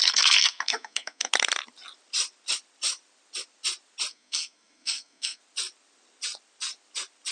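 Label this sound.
spray can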